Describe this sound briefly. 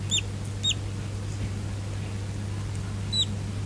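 Five-day-old budgerigar chick peeping.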